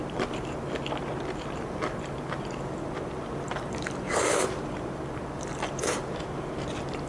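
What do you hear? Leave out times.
Close-miked eating of kimchi bacon angel hair pasta: steady chewing with about half a dozen short slurps or bites of the noodles spread through.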